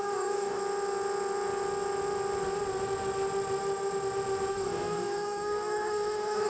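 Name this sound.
drone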